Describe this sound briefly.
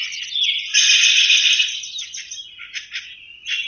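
Birds calling and singing in a forest: short songs and trills one after another, with pauses between them.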